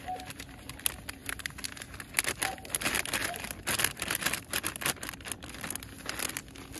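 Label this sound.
plastic bag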